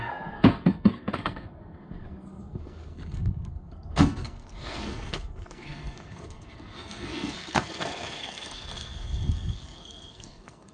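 Small 1:18-scale electric RC truck knocking hard several times as it takes hits, a quick cluster about half a second in and single knocks around the middle. Then its electric motor whines, rising in pitch as it speeds up, and holds before dropping off near the end.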